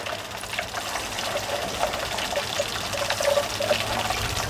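Used motor oil running from a waste-oil distiller's outlet pipe into a stainless steel can, a steady trickling pour with small crackling ticks. The still is priming: the good used oil it was filled with is being pushed out ahead of the bitumen.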